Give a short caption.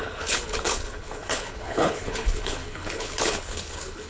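Cardboard Panini Prizm blaster box being torn open by hand, with rustling and crinkling of its packaging: a string of irregular sharp rips.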